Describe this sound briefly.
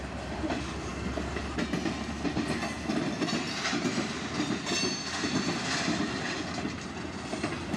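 A CSX manifest freight train's cars (covered hoppers and tank cars) rolling past close by, with a steady rumble and the continuous clatter of steel wheels on the rails.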